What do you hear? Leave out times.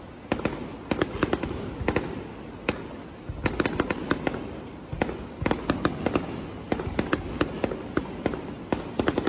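Aerial fireworks bursting in quick succession.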